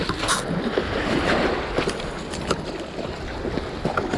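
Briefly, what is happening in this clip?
Wind buffeting the microphone over small waves washing on a rocky shore, with a few sharp clicks.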